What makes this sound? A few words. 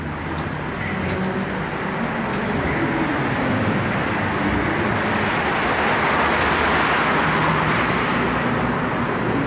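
traffic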